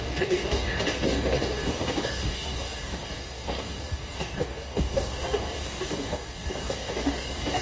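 Amtrak passenger coaches, among them Siemens Venture cars, rolling past on steel rails. There is a steady low rumble, and the wheels click and knock irregularly over the rail joints and track.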